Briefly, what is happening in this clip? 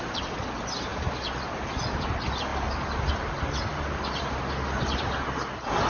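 Small birds chirping over a steady outdoor hiss.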